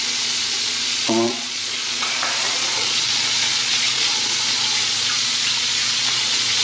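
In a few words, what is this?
water tap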